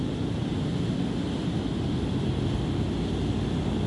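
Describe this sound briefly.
SeaStreak high-speed ferry's waterjet drives running at speed: a steady low engine drone over the rushing, hissing spray of the jet wake.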